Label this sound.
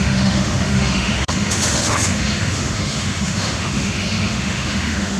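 chirping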